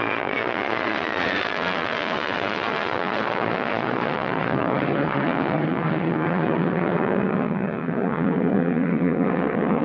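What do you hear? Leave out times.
Jet noise from a pair of F/A-18 Hornets' twin turbofan engines.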